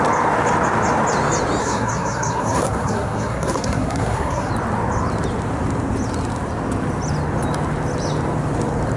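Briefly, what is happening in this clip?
Small birds chirping in short high calls over a steady background hiss.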